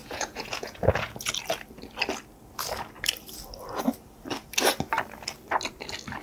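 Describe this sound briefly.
Close-miked mukbang eating sounds: chewing of a mouthful of bibimbap, a dense, irregular run of small crunches, smacks and wet mouth noises.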